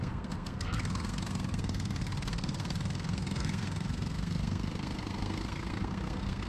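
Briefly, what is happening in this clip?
Steady street ambience of road traffic with indistinct voices in the background, dominated by a continuous low rumble.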